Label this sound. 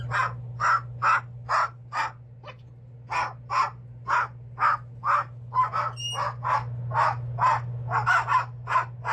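cockatoo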